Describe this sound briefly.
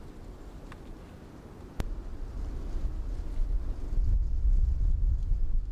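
Wind buffeting the microphone.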